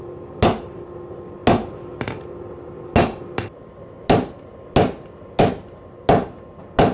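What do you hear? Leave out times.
Hand hammer striking a hot Damascus san-mai knife billet on the anvil as the tang is set down and drawn out.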